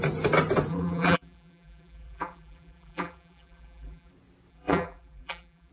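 Light clicks and taps over a steady background hiss. The hiss cuts off abruptly, leaving a faint low hum and a few sparse, sharp clicks, one much louder than the rest.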